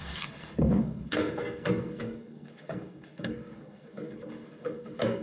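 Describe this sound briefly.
Irregular knocks and clicks.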